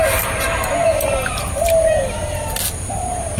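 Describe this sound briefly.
Birds calling in a long run of short, repeated chirping notes, over a steady high-pitched hiss and scattered faint clicks.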